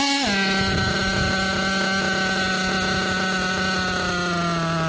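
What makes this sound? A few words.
nitro RC engine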